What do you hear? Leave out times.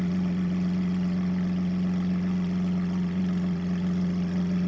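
Supercar engine running at a steady speed with one even note.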